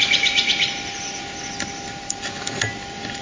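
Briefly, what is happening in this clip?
Wild birds calling.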